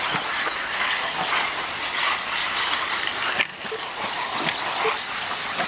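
4WD off-road RC buggies racing on a dirt track: a restless, hissing mix of small drivetrain whine and tyres on dirt, with a brief drop about three and a half seconds in.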